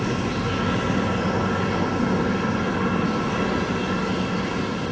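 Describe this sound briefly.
Omnisphere 2 sci-fi rain patch built from a light-rain-and-distant-thunder field recording layered with a Juno-60 sub and a noise layer.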